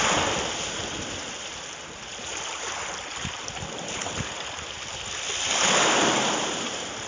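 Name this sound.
waves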